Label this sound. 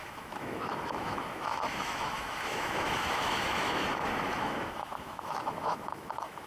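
wind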